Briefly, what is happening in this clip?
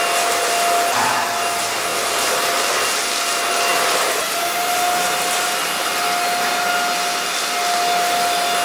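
Alfawise AR182BLDC cordless stick vacuum running with its brushless motor and motorized brush head: a steady high whine over rushing airflow as the head is pushed back and forth over a tile floor picking up debris.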